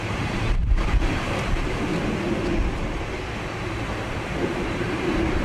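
Gusty typhoon wind rumbling on the microphone, mixed with the steady engine noise of an Embraer ERJ-190's General Electric CF34-10E turbofans on approach, growing slowly louder.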